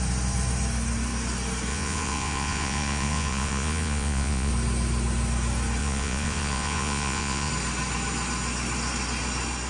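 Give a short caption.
Ford F-550's 6.7-litre Power Stroke V8 diesel idling steadily, a constant low hum.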